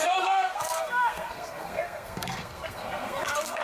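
A soccer ball being kicked on an outdoor pitch: a few short sharp thuds, one about half a second in and a quick cluster near the end, with shouting voices across the field at the start.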